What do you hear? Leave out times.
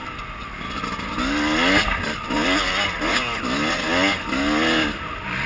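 Dirt bike engine revving up and down again and again as it is ridden along a rough trail, with scattered knocks and clatter.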